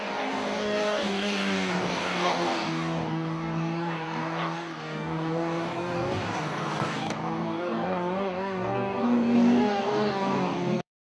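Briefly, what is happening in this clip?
Mk1 Ford Escort rally car's engine revving hard, its pitch rising and falling repeatedly as the car is driven round the circuit, with tyres squealing at times.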